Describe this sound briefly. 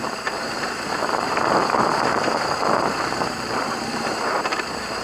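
Riding noise from a BMW HP2 Enduro motorcycle on a rough dirt track.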